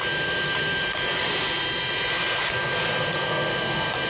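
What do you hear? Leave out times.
Steady high-pitched whine with a low hum from a powered-on DJI Phantom 4 Pro V2.0 drone sitting on the ground, with a few light clicks.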